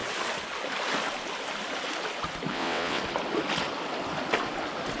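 Running water with irregular splashes throughout.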